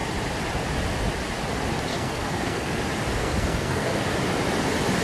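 Steady rushing of a large waterfall, the High Falls of the Baptism River, an even continuous noise that grows a little louder.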